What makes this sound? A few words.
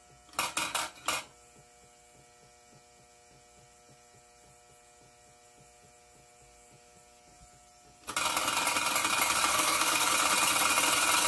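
model steam engine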